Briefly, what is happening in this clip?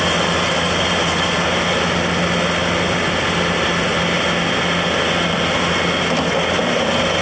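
2015 Bobcat S650 skid steer loader's diesel engine running steadily as the loader works its bucket and drives.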